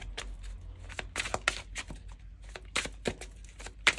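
Tarot cards being shuffled by hand: a quick, irregular run of crisp card-on-card flicks and slides.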